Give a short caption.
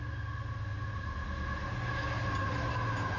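Diesel-hauled freight train of tank wagons passing close by.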